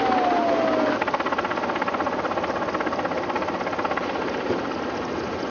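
A siren's wail falls in pitch and dies away about half a second in. Then a helicopter's rotor beats fast and steady.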